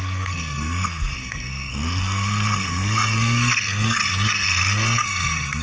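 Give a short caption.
2012 Arctic Cat M1100 Turbo snowmobile's turbocharged three-cylinder four-stroke engine being revved up and down over and over while the sled is ridden through deep snow.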